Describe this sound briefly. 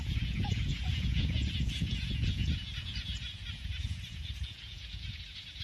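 Open-field ambience: a steady high-pitched chorus of small animals, made of dense rapid pulses.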